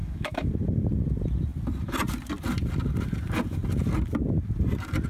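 Wooden beehive parts scraped and knocked in short strokes while the emptied hive is cleaned out, over a steady low rumble.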